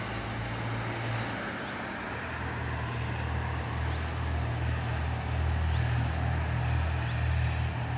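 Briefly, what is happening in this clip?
Outdoor ambience with birds chirping.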